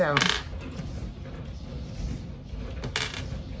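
Strong wind gusting outside a window, with a sharp clink about three seconds in.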